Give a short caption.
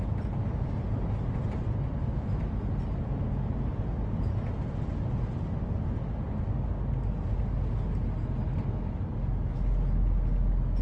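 Scania CN230UB single-decker bus on the move, heard from inside the passenger saloon.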